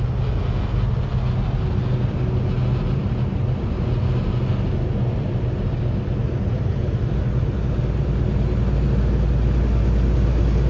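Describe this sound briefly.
Steady engine drone and road noise inside a moving truck's cab at highway speed.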